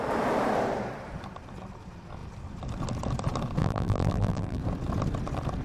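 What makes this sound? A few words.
wind noise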